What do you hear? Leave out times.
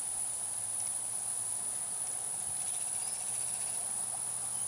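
Insects giving a steady, high-pitched, unbroken buzz.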